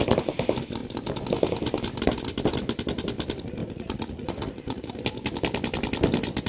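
Paintball markers firing in rapid, continuous strings, many shots a second.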